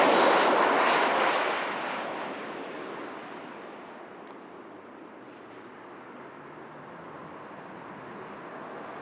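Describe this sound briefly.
CFM56-7B turbofan engines of a flydubai Boeing 737-800 landing.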